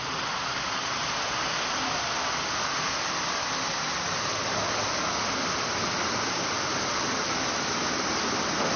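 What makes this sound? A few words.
traffic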